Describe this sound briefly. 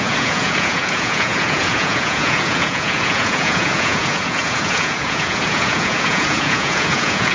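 Heavy hailstorm: hailstones and rain falling hard, a dense, steady hiss of countless small impacts.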